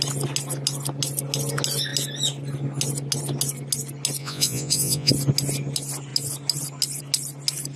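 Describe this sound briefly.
A hand-held sharpening stone stroked along the edge of a steel sword blade in a series of short scraping strokes.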